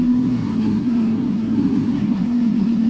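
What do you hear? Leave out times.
Engine of a small winged dirt racing car, heard onboard at race pace, running loudly. Its pitch climbs.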